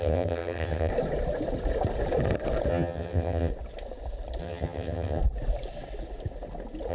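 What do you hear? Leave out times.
Muffled water noise picked up by a camera underwater, a steady gurgling wash with a low rumble and a few sharp knocks.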